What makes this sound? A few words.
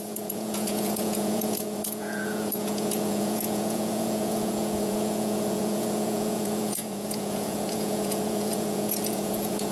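pliers on metal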